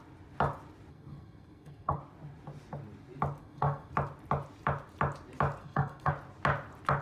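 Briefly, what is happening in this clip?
Cleaver chopping tofu on a wooden cutting board. It starts with a few separate slicing strokes.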